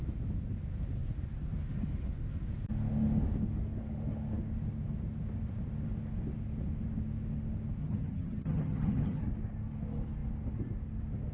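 Outboard engine of a rigid inflatable speedboat running at speed with a steady drone, mixed with wind buffeting the microphone and water rushing past the hull. The sound breaks briefly about 2.5 seconds in and again about 8.5 seconds in.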